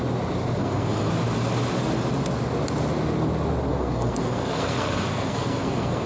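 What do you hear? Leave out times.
Steady rush of wind and water with a low drone from a passing geared bulk carrier and its breaking bow wave.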